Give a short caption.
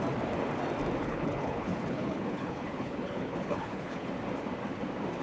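Running noise inside a Nagoya Municipal Subway 3050-series car between stations: a steady rumble of steel wheels on rail with scattered clicks. It carries the knock of flat spots on the wheels.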